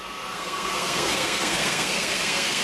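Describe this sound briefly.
Tokaido Shinkansen high-speed train passing through a station without stopping.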